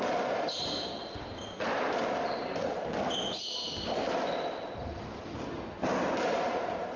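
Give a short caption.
Racketball rally in a squash court: the hollow rubber ball smacking off the rackets.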